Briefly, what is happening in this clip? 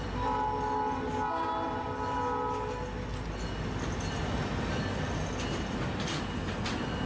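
Diesel locomotive's multi-chime air horn sounding up the line in three blasts.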